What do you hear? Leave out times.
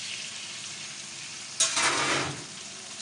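Chopped tomatoes hitting hot oil and fried onions in a metal pot and sizzling.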